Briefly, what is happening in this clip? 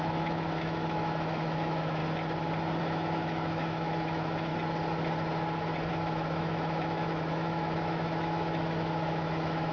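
John Deere 8260R tractor's six-cylinder diesel running at a steady engine speed under load while pulling a disc harrow through a cover crop, a constant even hum with no change in pitch.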